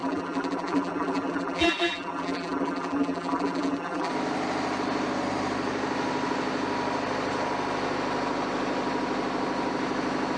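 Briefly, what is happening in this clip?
Diesel engine of a Liebherr 924 wheeled excavator running steadily at idle.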